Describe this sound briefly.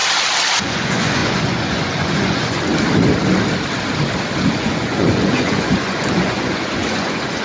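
Heavy rain falling, with water pouring off a roof edge: a dense, steady hiss.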